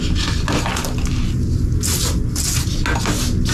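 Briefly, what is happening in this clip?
A flat metal blade scraping chopped corn kernels across a cutting board and into a bowl: a run of short, uneven scraping strokes with a few sharp knocks of metal on the board, over a steady low hum.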